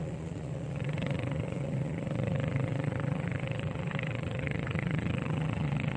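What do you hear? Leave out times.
A motor running steadily in the background with an even, slightly wavering hum.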